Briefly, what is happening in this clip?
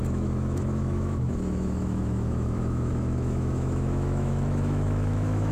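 Yamaha MT-07's 689 cc parallel-twin engine pulling the bike along at speed.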